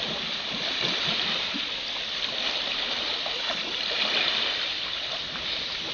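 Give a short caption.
An elephant splashing and sloshing water as it bathes in a pool.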